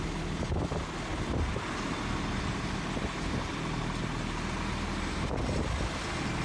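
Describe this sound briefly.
Scania G410 lorry's six-cylinder diesel engine pulling the articulated truck slowly round a turn.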